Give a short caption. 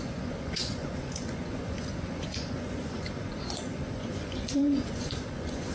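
Metal spoon clicking and scraping against a bowl while a child eats soup.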